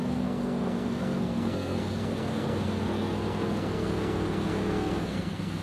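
Off-road 4x4's engine running hard under load as it drives through mud: a steady, loud engine drone, its tone shifting slightly about one and a half seconds in.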